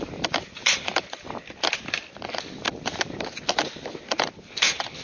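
Quick footsteps of a player running on a concrete floor: a string of sharp, uneven steps, several a second.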